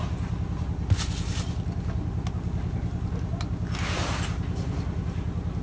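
Low, steady hum of an engine running, with a fast even pulse. A sharp click comes about half a second in, and a brief rustle follows around three and a half seconds in.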